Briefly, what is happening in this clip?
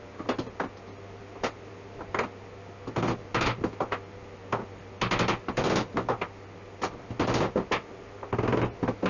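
Hammer striking wood as shelf pieces are fastened together: scattered single knocks.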